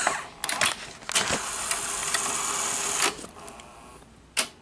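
Sony SL-100 Betamax deck's transport mechanism working with a cassette in it: a few clicks, about two seconds of steady whirring, then two sharp clicks near the end.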